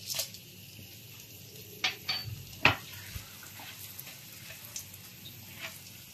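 Whole dried red chillies sizzling in hot oil and butter for a tadka, with a faint steady hiss as a spoon stirs them in the pan. A few sharp clicks and taps, the loudest about two and a half seconds in.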